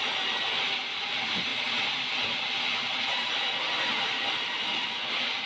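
Band sawmill cutting through a pine log: a steady, loud blade-and-wood noise with a faint constant whine from the running saw.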